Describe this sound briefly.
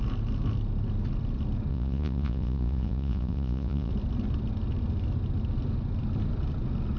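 Boeing 737-800 on its landing rollout, heard from the cockpit: a steady low rumble from the engines and the wheels rolling down the runway.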